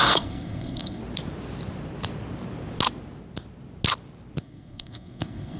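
About ten sharp clicks and taps at irregular intervals, from small things being handled, the loudest about two and a half seconds in, after a brief rustle near the start.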